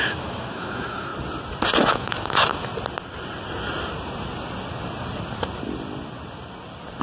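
Handling noise from a handheld camera being moved in close: a quick cluster of four or five sharp clicks and knocks about one and a half to three seconds in, over faint room tone.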